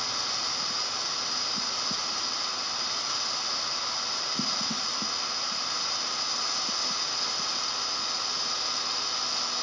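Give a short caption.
Steady hiss with faint, even hum tones under it: the background noise of an old tape recording with no narration, broken by a couple of faint clicks.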